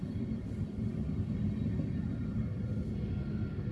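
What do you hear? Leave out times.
Siemens Desiro HC double-deck electric multiple unit pulling out and running past: a steady low rumble of wheels and running gear with a faint steady whine above it, growing slowly louder.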